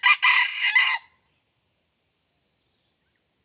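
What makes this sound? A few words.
junglefowl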